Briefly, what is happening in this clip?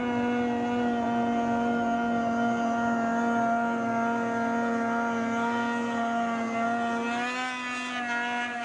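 Ski-Doo snowmobile engine running at high revs as the sled skips across open water.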